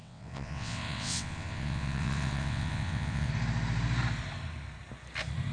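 Car engine revving up and down under load as the car works through deep snow. There is a sharp click about one and a half seconds in and another about five seconds in.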